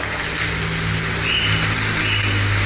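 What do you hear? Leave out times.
Chopped okra frying in oil in a pan with a steady sizzle.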